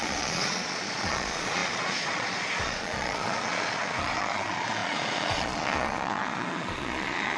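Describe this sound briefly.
Krisbow Pro FPVCW30 1000-watt wet-and-dry vacuum cleaner running steadily while its hose nozzle sucks up metal powder from a workbench. The rushing airflow changes in level and pitch as the nozzle is moved over the surface.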